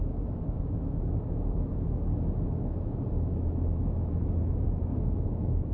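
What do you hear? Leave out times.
Road and engine noise inside a Toyota's cabin at freeway speed.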